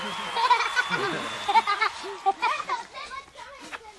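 Children's voices, short calls and squeals during play, growing quieter and sparser toward the end.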